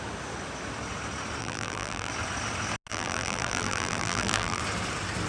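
Steady rushing of water pouring from a dam's open spillway gates. After a sudden break about two and a half seconds in, truck engines run slowly under a similar steady rush.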